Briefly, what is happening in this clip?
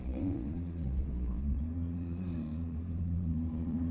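Ferrari V8 sports cars lapping a tight circuit, their engines revving up and easing off through the corners.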